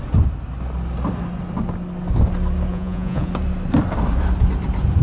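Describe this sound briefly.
Ford Crown Victoria's V8 engine revving up and down under load as the car climbs a steep, loose dirt and rock slope. Scattered knocks and crunches of rock and gravel come from under the tyres.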